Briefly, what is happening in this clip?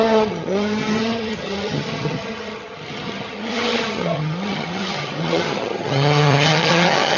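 Toyota Corolla rally cars at full throttle on a gravel special stage, engines revving up and dropping back with each gear change as they pass.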